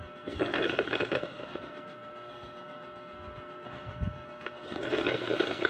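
A person slurping milk tea from a plastic cup: two noisy slurps, one about a second in and a longer one near the end.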